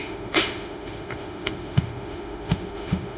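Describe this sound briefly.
Wet raw potato slices handled by hand on a steel plate.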